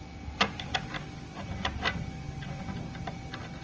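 Several light, irregular clicks and taps of a USB plug being handled and pushed into the USB-B socket of an Arduino Mega board.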